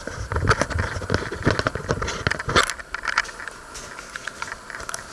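Handling noise of a camera being picked up and moved: a run of clicks, knocks and rubbing for about two seconds, loudest around two and a half seconds in, then a few faint clicks.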